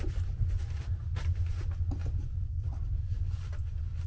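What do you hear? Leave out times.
Hands rustling and pressing a plastic membrane against a log ceiling beam, with irregular crinkles and small taps over a steady low hum.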